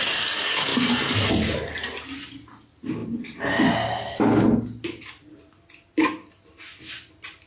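Water running from a tap, fading out about two seconds in, followed by a few short splashes and knocks, the loudest about halfway through.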